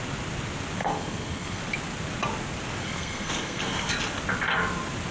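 A few light, separate metallic clicks and taps from pliers working a screw-in gate hinge pin into a wooden post, with a small cluster of knocks near the end.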